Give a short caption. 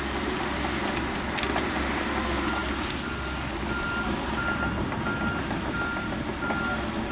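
Heavy earthmoving machinery running, diesel engines rumbling steadily.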